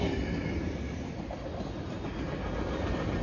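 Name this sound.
freight train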